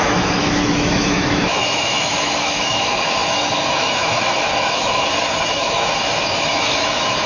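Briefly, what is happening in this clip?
Steady hissing noise of a shot-blasting machine running, blasting leftover moulding sand off an iron casting.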